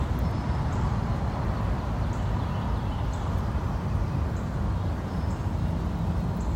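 Outdoor ambience: a steady low rumble with short, high animal chirps repeating about once a second. A low hum comes in near the end.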